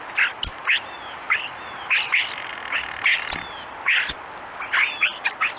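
A flock of European starlings calling while they feed: a busy run of short calls, about three a second, with brief whistles that slide down in pitch and a few sharp clicks among them.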